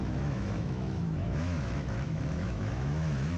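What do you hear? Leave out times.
Several race ATV engines revving hard together, their pitch rising and falling over and over as the riders work the throttle.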